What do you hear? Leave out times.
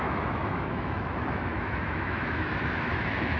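Freight cars of a long mixed freight train rolling past.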